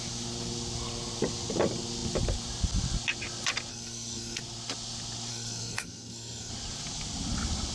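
A JW 2000 12-gauge double-barrel coach gun being put together: its fore-end fitted and latched onto the barrels, making a string of sharp metal clicks and knocks with a few dull thumps, the loudest click about five and a half seconds in.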